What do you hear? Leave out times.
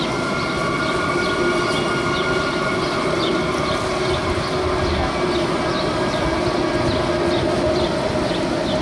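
Red double-deck Regional Express train at the platform, its equipment giving a steady hum with several held tones over the echoing noise of the station hall.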